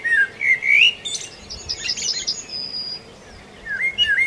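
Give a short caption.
Songbirds singing.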